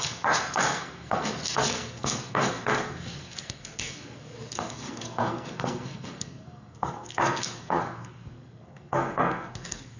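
Knife blade pressed and tapped against the board along the edges of a flattened sheet of minced meat, with hand pats on the meat: a run of irregular knocks, two or three a second, sparser and quieter from about six and a half seconds in.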